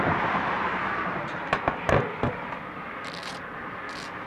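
Steady rushing noise of a bicycle ride, wind on the microphone and tyres on the road, slowly fading, with three sharp clicks around two seconds in.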